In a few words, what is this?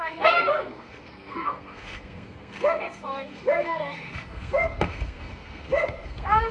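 dog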